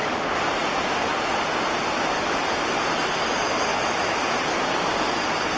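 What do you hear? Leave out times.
A steady, even rushing hiss with no distinct events, unchanged throughout.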